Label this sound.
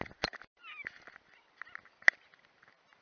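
water splashing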